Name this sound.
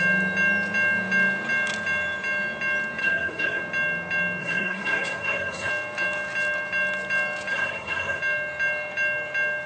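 train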